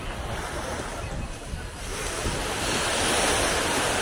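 Small surf breaking and washing up the sand, with wind buffeting the microphone. The wash grows louder a little past the middle.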